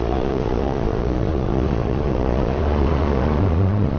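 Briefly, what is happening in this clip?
Wind rushing over the camera microphone on a moving bicycle, mixed with road traffic.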